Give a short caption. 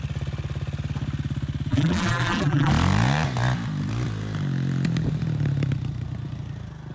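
Sport quad ATV engine running near idle.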